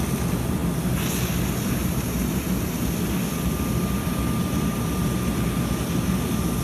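Steady low drone and rushing noise of a charged fire hose line discharging a foam stream through its nozzle, with a faint steady whine.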